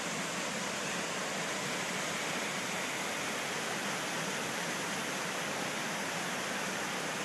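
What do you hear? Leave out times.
Waterfall plunging onto rocks into a white-water mountain stream: a steady, unbroken rush of falling and churning water.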